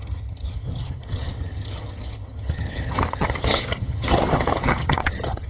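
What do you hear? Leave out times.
Spinning reel on an ice-fishing rod ratcheting and clicking as line is worked against a hooked fish.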